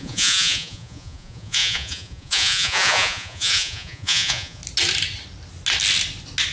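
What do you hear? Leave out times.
Torque wrench ratcheting in short strokes, about ten separate bursts with pauses between them, as bolts on an engine block are run down to a first stage of 18 ft-lb.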